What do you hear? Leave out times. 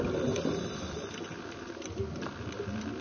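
Underwater sound picked up by a camera in its housing: a steady hiss with scattered sharp clicks, the crackle of snapping shrimp on the reef.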